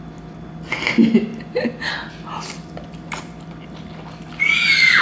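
Rice noodles slurped and chewed, with short wet mouth noises. Near the end comes a high-pitched squeal, falling in pitch.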